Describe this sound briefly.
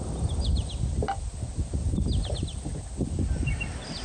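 Wild birds chirping on and off over soft low rustling as raw chicken pieces are rubbed with seasoning by hand on a wooden board, with a few sharp knocks.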